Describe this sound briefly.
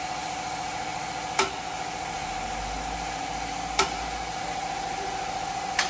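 Mobile concrete batching plant running: a steady whine and hum from its conveyor and feed machinery.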